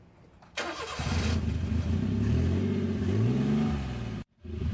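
Honda Acty mini truck's carbureted engine cranked and started, catching about a second in and then revved unevenly, its pitch rising and falling. It runs on a carburetor flooding with fuel from a stuck needle valve, running rich and not running consistently. The sound cuts out briefly near the end, then the engine is heard again.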